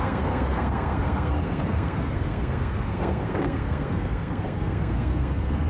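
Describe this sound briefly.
City street traffic: cars on the road alongside running past in a steady low rumble.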